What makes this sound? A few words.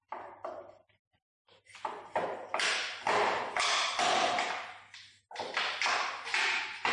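air pump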